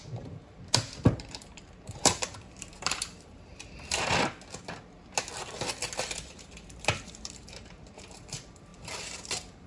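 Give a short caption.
Kitchen handling sounds: a few sharp knocks and clatters.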